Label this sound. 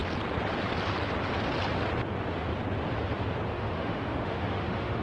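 river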